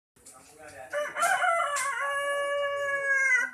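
A rooster crowing once: a few short rising notes lead into one long held note that sags slightly in pitch as it ends.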